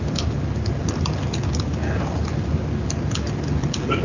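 Typing on a computer keyboard: irregular light keystrokes, a few a second, over a low steady hum.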